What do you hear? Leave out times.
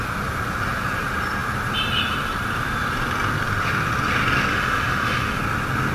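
Steady motorcycle riding noise picked up by a bike-mounted action camera: a continuous rush of engine, road and wind noise with no change in pace.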